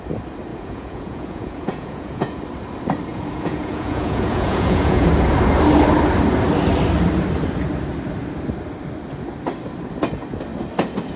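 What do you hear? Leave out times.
Train running on jointed track: wheels clicking over the rail joints over a steady rumble.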